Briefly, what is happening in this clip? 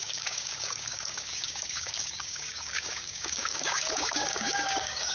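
Water splashing and trickling as a crowd of ducklings dabble and bathe in a shallow plastic tub.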